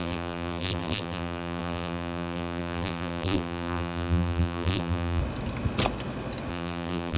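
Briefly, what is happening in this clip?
A screwdriver clicking and scraping against the metal fitting on the side of a 50-litre electric water heater, in short, sharp, irregular clicks over a steady low hum.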